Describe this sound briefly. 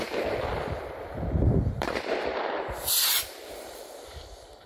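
Firework rockets fired one after another from a homemade radio-controlled launcher.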